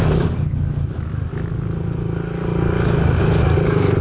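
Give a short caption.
Small four-stroke dirt bike engine running under throttle.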